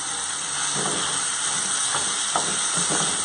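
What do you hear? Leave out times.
Ground beef sizzling as it fries in a pot over onion, stirred and scraped with a spatula.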